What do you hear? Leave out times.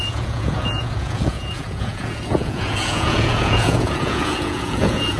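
Heavy diesel earthmoving machinery running steadily.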